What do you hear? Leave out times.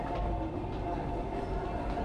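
Electric commuter train running, a steady low rumble with a high, steady whine over it.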